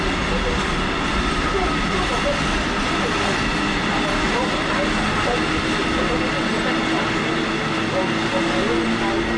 Gremberghoven, Köln, Deutschland - Morgens / Morning
Köln Steinstraße S-Bahnhaltestelle - Mann spricht mit Telefon - Güterzug startet - Vögel /
Cologne Steinstraße littel Station - Man talking with cellular phone - freight train starts - Birds
3 July, 06:10